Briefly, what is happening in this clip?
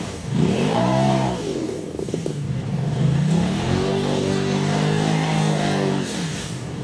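A Polaris RZR side-by-side's engine working in deep mud.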